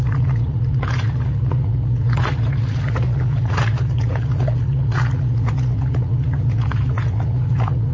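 Steady low machine hum from the boat, with irregular water sloshes and slaps against the hull about once a second.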